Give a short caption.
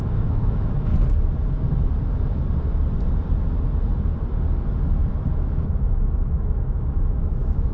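Inside the cabin of a Mercedes-Benz C200 Coupé: its 1.5-litre turbocharged four-cylinder petrol engine and the tyre and road noise rumble steadily as the car slows down.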